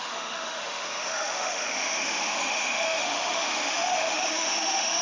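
Electric drive motors of a children's battery-powered ride-on Mercedes-AMG toy truck whining steadily as it drives, with its wheels rolling on concrete. The sound grows a little louder as it goes.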